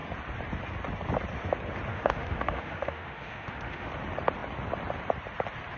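Heavy rain falling steadily, with scattered drops ticking sharply close by.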